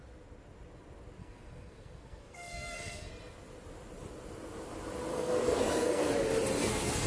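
ČD Cargo electric locomotive sounding a short horn blast about two and a half seconds in, then rumbling past with its train of tank wagons. The rumble grows louder and stays loud from about five seconds in.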